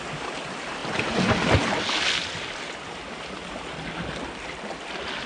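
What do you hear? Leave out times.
Sea waves washing against shoreline rocks, with wind noise on the microphone.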